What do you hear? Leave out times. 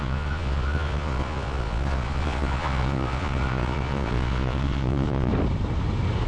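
Motorcycle running at road speed, its engine a steady low drone under heavy wind noise on the microphone.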